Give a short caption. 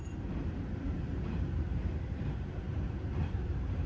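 A train approaching.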